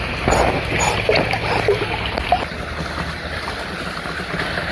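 Pool water splashing and lapping as a Dalmatian puppy paddles. There are several small sharp splashes in the first half, the loudest about two and a half seconds in, then only gentle lapping.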